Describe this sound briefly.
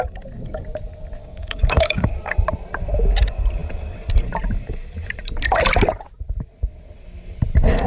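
Water moving and bubbles rushing over an underwater camera housing, in irregular swells, with sharp clicks and knocks of gear against the housing.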